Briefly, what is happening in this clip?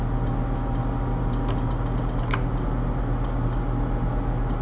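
Irregular light clicks of computer keys being tapped, a few in quick runs, over a steady low electrical hum.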